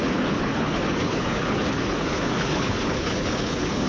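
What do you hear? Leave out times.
Soyuz-2.1b rocket's first-stage engines (four strap-on boosters plus the core stage, burning kerosene and liquid oxygen) firing at ignition and liftoff: a loud, continuous rushing noise of rocket exhaust.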